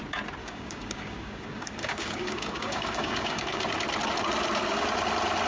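Computerized sewing machine: a few sharp clicks, then the motor starts about two seconds in, speeds up and runs steadily, stitching a seam.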